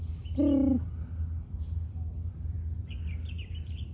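Peahen giving one short, low call about half a second in. Faint high chirps from small birds follow near the end.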